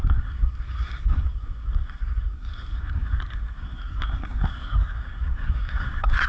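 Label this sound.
wind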